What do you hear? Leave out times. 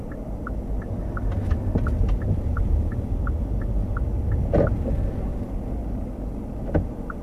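Hyundai Kona Hybrid driving, heard from inside the car: a steady low road-and-tyre rumble.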